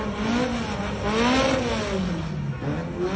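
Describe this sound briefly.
Car engine revved hard.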